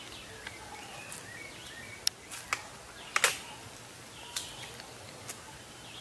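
Break-barrel air rifle being loaded and readied: a few light metallic clicks, then a sharp clack a little over three seconds in as the barrel is snapped shut. Birds chirp in the background.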